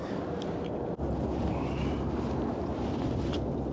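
Steady low rumble of wind buffeting the microphone in an open boat, cut off for an instant about a second in and a little stronger after it, with a couple of faint ticks.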